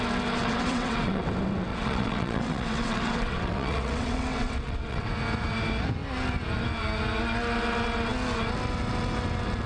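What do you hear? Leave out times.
DJI Phantom quadcopter's electric motors and propellers whining, heard up close from a camera mounted on the drone itself. The pitch keeps rising and falling as the throttle changes.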